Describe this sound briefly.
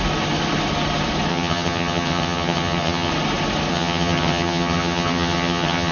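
Metal lathe running steadily as it turns a piece of tough metal, an even machine hum with no breaks.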